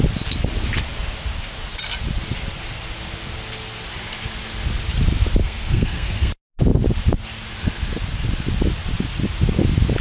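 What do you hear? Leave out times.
Wind buffeting the microphone in uneven gusts.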